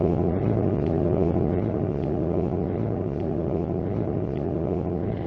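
A steady low motor hum, with a few faint small clicks from handling the soft-plastic bait and jig.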